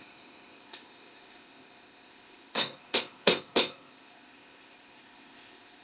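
A failed homemade bread roll, hard as stone, rapped against a hard surface: four sharp knocks in quick succession about two and a half seconds in, after one lighter knock about half a second in. The knocking shows how hard the bake came out.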